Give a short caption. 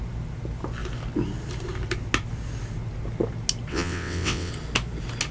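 Scattered light clicks and taps, about ten spread irregularly, over a steady low hum.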